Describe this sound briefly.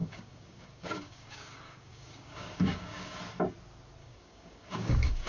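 Irregular wooden knocks and rubbing from parts being handled inside and against a plywood saw cabinet.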